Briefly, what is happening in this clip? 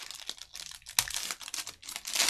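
A sealed box of trading cards being opened by hand: plastic wrapping tearing and crinkling and cardboard packaging rustling, with a few sharp snaps.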